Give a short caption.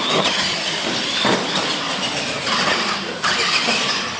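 Radio-controlled monster trucks racing on a concrete floor: the whine of their motors and gears rises and falls in pitch as they speed up and slow down, over the rumble of the tyres, with several sharp knocks as they run over the ramps.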